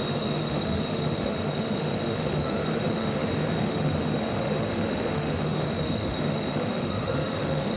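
A bus burning in a large fire: a loud, steady rushing noise of the flames that does not let up.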